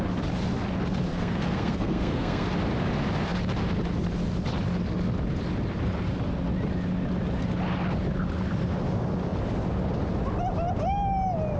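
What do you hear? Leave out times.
Suzuki DF100 four-stroke outboard running steadily at speed, with wind on the microphone and water rushing against the hull as the boat crosses chop.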